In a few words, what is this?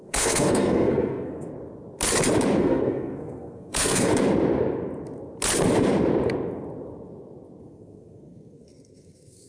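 shotgun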